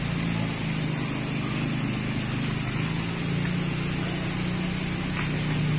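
Steady outdoor ambience: an even hiss with a low steady hum beneath it, and a few short, faint high chirps near the end.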